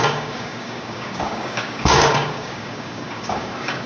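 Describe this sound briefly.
Blaisdell engine-compressor's antique hit-and-miss gas engine running.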